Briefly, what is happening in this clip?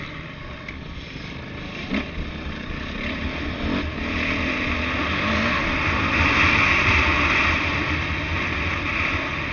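Radio-controlled camera helicopter in flight, its motor and rotor noise picked up on board together with wind rush; the noise swells and eases as it banks and manoeuvres.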